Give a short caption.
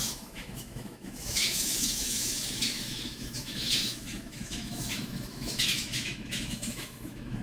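Oil-based colored pencil rubbing across drawing paper in shading strokes, a scratchy hiss that comes in several bursts.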